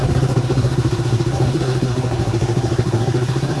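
Small motorbike engine running steadily with an even, rapid pulsing, heard from the moving bike.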